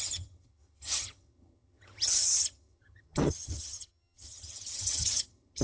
Sound effects > Objects / House appliances
TOYMisc-CU Squeaky Toy Block Nicholas Judy TDC
A squeaky toy block.